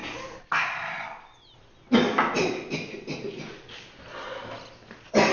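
A man coughing hard in three rough bouts after knocking back a drink, the coughing caused by the drink going down.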